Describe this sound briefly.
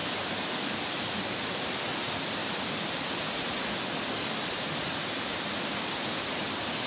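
Cranny Falls waterfall.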